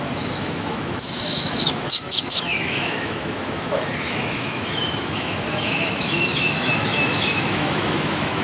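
Birds calling: a loud, high, falling call about half a second in, then three sharp chirps, followed by runs of rapid repeated high chirps, over a steady background hiss.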